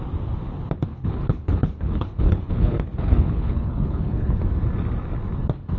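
Fireworks display: aerial shells bursting in a continuous low rumble of booms, with a rapid run of sharp cracks and pops from about one to three seconds in.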